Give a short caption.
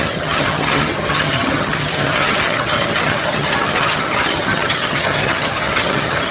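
Crimped wire mesh weaving machine running: a steady, dense clatter of rapid mechanical clicks from the loom as it weaves wire mesh.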